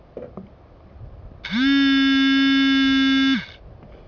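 A loud buzzing tone, one held note for about two seconds, starting about one and a half seconds in; its pitch slides up as it starts and drops as it stops.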